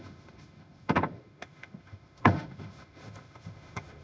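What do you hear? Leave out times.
Sharp knocks and lighter taps of hand work at a samosa stall, as pastry cones are filled from a steel bowl of potato filling.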